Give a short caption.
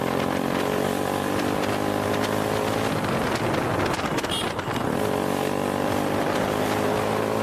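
Motorcycle engine running under way, its pitch drifting slowly up and down with the throttle.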